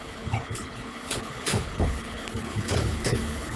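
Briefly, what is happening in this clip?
About a dozen irregular clicks and knocks over a steady low rumble in a high-speed train's driver's cab.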